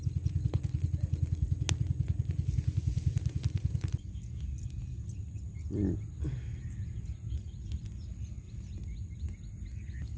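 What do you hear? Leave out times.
Outdoor rural ambience: a steady low rumble with a few faint bird-like chirps.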